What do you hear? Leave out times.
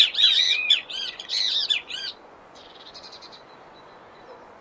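Great kiskadee calling in loud, ringing, arched notes.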